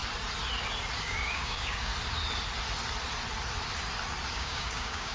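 Heavy rain falling steadily, an even rushing hiss. A few faint whistling glides, falling and rising, sound over it in the first couple of seconds.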